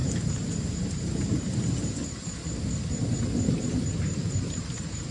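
Thunder rumbling low and unbroken, rising and falling, with light rain pattering.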